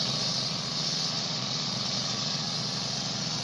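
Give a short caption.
John Deere 5039D tractor's three-cylinder diesel engine running steadily under load while pulling a cultivator through dry soil, with a steady hiss above the engine note.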